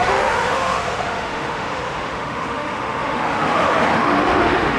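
Cars driving past on a paved road, a steady rush of tyre and engine noise that swells as each one goes by, loudest about four seconds in.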